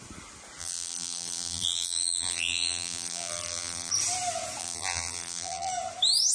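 Young macaques making high-pitched squeaking calls that sweep up and down, the loudest near the end, mixed with a few shorter, lower coos. A single sharp tap about four and a half seconds in.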